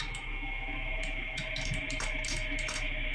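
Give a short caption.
Scattered clicks of a computer keyboard and mouse as keys such as Shift are pressed while sculpting in Blender.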